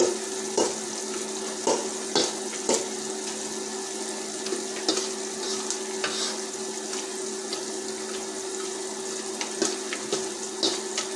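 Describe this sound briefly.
A steel tumbler pounding and pressing boiled saag greens in a stainless-steel bowl, mashing them.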